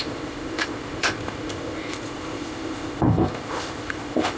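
Handling of a Canon EF 24-70mm f/4L IS USM lens and its plastic caps: two sharp clicks as a cap is fitted, then a louder clatter about three seconds in as the lens is set down on the table, followed by a couple of small clicks, over a steady low hum.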